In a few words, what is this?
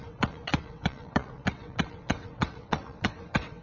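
power hammer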